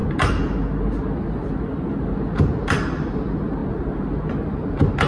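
Hand-held rubber stamp knocked down onto a box, sharp taps in three pairs about two and a half seconds apart, over a steady background hum.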